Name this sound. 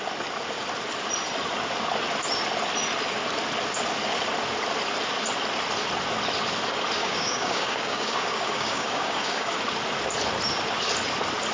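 stream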